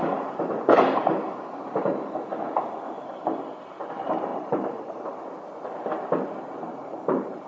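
New Year's Eve fireworks going off: a rapid, irregular series of aerial shell bursts and firecracker bangs. The two loudest come about half a second and half a second in, with smaller bangs following one after another.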